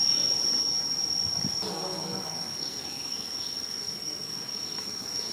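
Insects making a steady, high-pitched drone. A short pitched sound cuts in a little before halfway and lasts about half a second.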